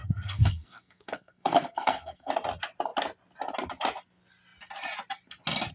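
Hard plastic pieces of a toy house clicking and clattering as they are handled and fitted together, in a string of short irregular knocks.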